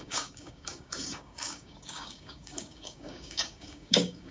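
Close-up eating sounds: chewing and lip smacking on a mouthful of rice and meat curry, as a string of irregular wet clicks two or three a second. One louder smack comes about four seconds in.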